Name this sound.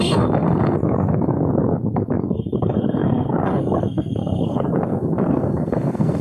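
wind noise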